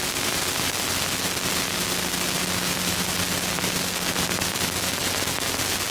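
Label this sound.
tape hiss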